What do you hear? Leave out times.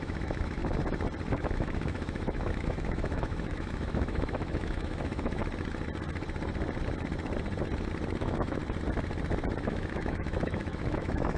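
Small boat's motor running steadily while under way across open water.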